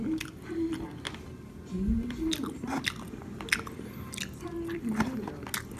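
A person chewing McDonald's French fries close to the microphone, with irregular mouth clicks and smacks about one or two a second.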